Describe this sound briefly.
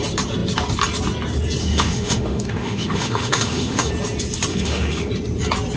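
Wooden popsicle stick stirring acrylic paint and pouring medium in a small cup: faint, irregular ticks and scrapes of the stick against the cup.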